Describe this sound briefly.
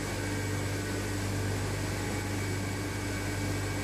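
Duran Omega Intro 110 folder-gluer running with carton blanks passing along its belts: a steady, loud mechanical whir with a low hum and several constant tones.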